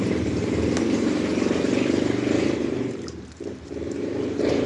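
A motor vehicle's engine running loud and steady, dropping away about three and a half seconds in.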